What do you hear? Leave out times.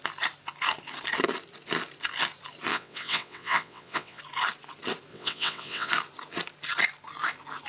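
Freezer frost being bitten and chewed close to the microphone.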